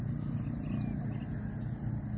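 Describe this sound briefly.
Steady low hum of outdoor background noise, with a few faint, short high chirps now and then.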